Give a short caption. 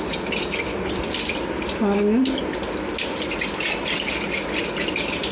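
Tap water running onto a copper water pot while hands rub and rinse it, with irregular splashes and drips throughout. This is the rinse that washes off the tamarind-and-salt scrub.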